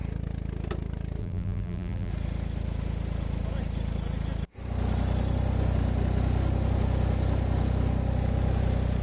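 Massey Ferguson tractor engine running steadily under load while pulling ridging ploughs through the soil. Just before five seconds in, the sound cuts out for a moment and comes back louder and deeper.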